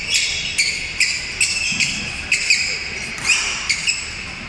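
Badminton players' court shoes squeaking on the wooden sports-hall floor: a quick run of short, high squeaks, roughly two a second.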